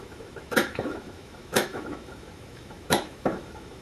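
Scissors snipping small notches into the seam allowance of an outer curve: three short, sharp snips about a second apart.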